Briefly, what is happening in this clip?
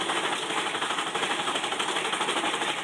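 Mine-train roller coaster clattering along its steel track: a loud, dense, rapid rattle that holds steady throughout.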